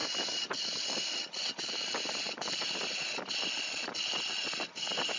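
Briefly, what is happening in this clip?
A hand-held turning tool cutting a large block of root ebony spinning on a wood lathe: a harsh scraping hiss full of rapid clicks as shavings spray off.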